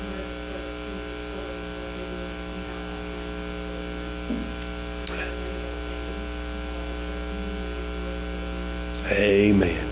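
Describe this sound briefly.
Steady electrical mains hum from the sound system.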